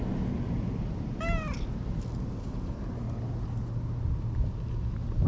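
Orange-and-white cat giving one short meow, rising then falling, about a second in, over a steady low rumble. A low thump near the end.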